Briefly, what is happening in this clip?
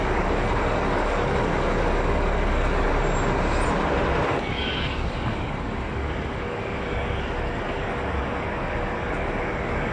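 Road traffic in a city street.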